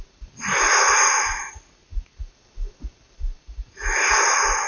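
A person's slow, steady breathing, heard as two audible breaths, each about a second long and about three seconds apart.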